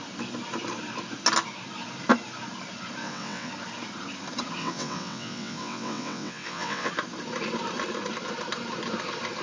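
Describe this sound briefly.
Small clicks and clinks of metal RC axle parts (steel shaft, bearing housing, aluminium wheel hubs) handled and fitted together by hand, over steady background noise.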